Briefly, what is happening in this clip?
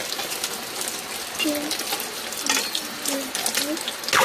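A series of sharp cracks or knocks at uneven spacing over a faint background hiss: one on its own early.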